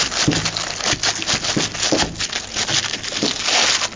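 Thin clear plastic bag crinkling and crackling in irregular bursts as it is pulled open and peeled off a camera by hand.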